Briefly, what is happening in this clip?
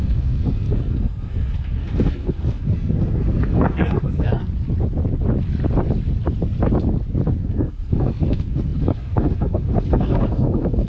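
Wind buffeting the microphone on a small fishing boat at sea, with the sea washing against the hull and many short knocks and clicks from the boat and the handline being worked.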